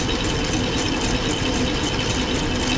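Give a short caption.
K'nex plastic model four-cylinder engine running steadily, its plastic gears and connecting parts making a fast, even clatter over a steady hum.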